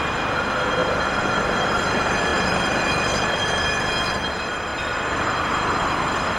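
Cars passing over a tram level crossing on a wet road, their tyre noise swelling and fading, under several steady high-pitched tones that run throughout.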